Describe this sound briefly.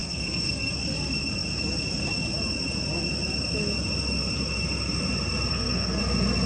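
Insects droning steadily at two high pitches.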